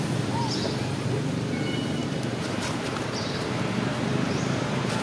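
Outdoor ambience: a steady low background rumble, with a short high chirp, likely a bird, repeating every second or two.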